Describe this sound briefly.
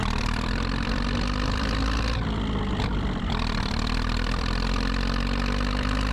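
Zetor 5211 tractor's diesel engine running continuously, its engine speed sagging and climbing back again several times.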